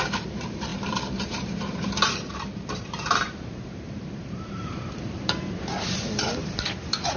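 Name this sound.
stirring in wok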